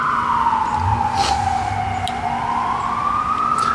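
Emergency vehicle siren in a slow wail, its pitch sliding down and then back up once over about four seconds.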